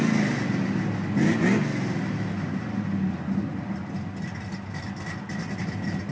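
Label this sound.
car engine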